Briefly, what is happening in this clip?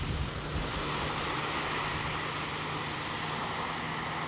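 Sea surf washing onto a sandy beach.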